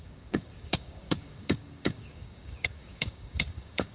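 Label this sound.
machete chopping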